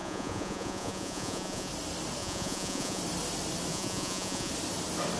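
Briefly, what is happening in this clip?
Steady, loud air and machine noise of an industrial hall's ventilation and extraction running.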